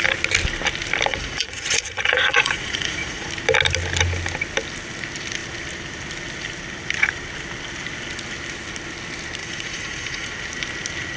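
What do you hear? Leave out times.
GoPro sealed in its waterproof housing on a fishing rig underwater, picking up irregular knocks and clicks with short bursts of rushing water as the rig moves.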